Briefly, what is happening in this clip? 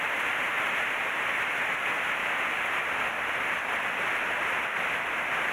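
Heavy tropical rain pouring down steadily on corrugated metal roofs, a loud, noisy, continuous hiss.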